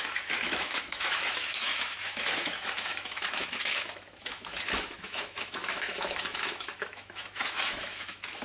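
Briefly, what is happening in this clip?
Soup packets and small cardboard boxes rustling and clicking as they are packed by hand into plastic tubs.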